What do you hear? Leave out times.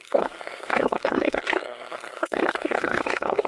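Indistinct, broken-up voices over the aircraft's audio feed.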